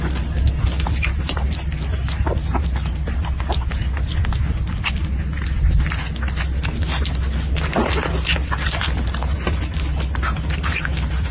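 Newborn puppies suckling at their mother's teats: faint, irregular wet clicks and smacks, one louder about eight seconds in, over a low steady hum.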